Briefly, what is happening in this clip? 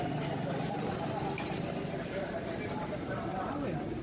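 Background murmur of diners talking, with a few sharp clinks of plates and cutlery.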